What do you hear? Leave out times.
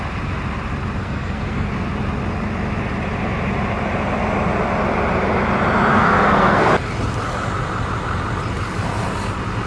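Road traffic noise with a steady low rumble.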